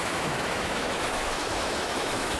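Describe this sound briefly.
Surf washing over the shallows of a beach: a steady, dense rush of breaking-wave water noise.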